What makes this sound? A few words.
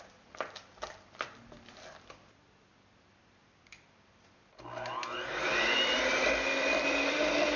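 hand mixer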